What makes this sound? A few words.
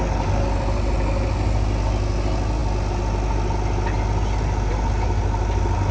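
diesel engine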